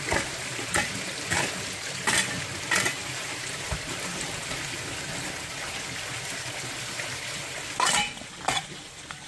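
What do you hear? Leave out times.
Food frying in a pan with a steady sizzle.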